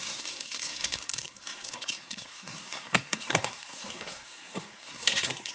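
Dried ears of corn rustling and clattering as a hand digs one out of a wire-mesh corn crib, with a few sharp knocks about three seconds in.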